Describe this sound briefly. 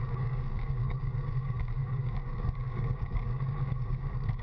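Steady wind rush and tyre-on-pavement rumble picked up by a GoPro mounted on the handlebars of a moving road bike. The low rumble is the loudest part and does not change.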